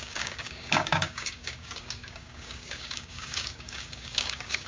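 Packaging and new bedding being unwrapped and handled: crinkling and rustling in irregular bursts, loudest about a second in.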